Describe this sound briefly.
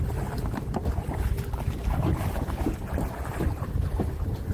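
A person wading through shallow sea water, legs splashing irregularly, over a steady rumble of wind on the microphone.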